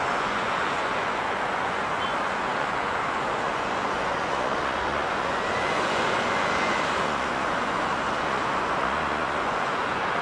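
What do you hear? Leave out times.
Steady airport background noise: an even, wide rushing hum with no single event standing out.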